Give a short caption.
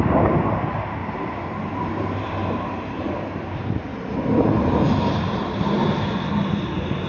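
Twin-engine narrow-body jet airliner climbing out overhead, its engines a broad rumble with a steady whine.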